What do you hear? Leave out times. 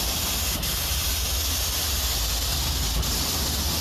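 Gravity-feed air spray gun hissing steadily as paint is sprayed onto a car body, over a low rumble.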